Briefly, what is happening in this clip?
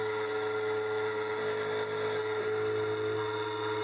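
Keyline 994 Laser key-cutting machine running, its cutter milling the blade of a van key: a loud, steady motor whine with small shifts in tone as the cut progresses.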